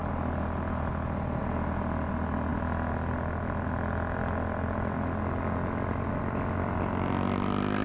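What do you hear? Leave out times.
Motorcycle engine running while riding.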